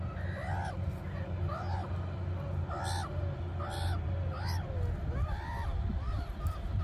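Repeated short animal calls, each rising and falling in pitch, about one to two a second, over a steady low hum.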